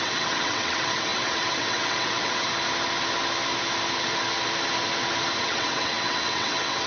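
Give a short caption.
Stand mixer's motor running steadily with a constant whine as its whisk beats eggs, sugar and orange juice into a thick, creamy cake batter.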